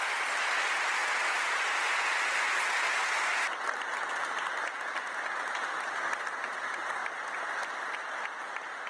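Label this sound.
applause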